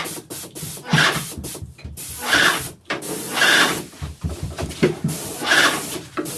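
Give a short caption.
Graco X17 airless paint sprayer's gun, fitted with a fine-finish low-pressure tip, hissing as it sprays shellac-based primer.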